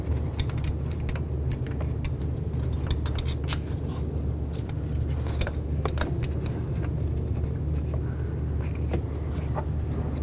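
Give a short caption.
Scattered small metal clicks and clinks of bolts being started by hand into a transmission bracket.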